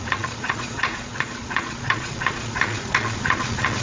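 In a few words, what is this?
fuel primer pump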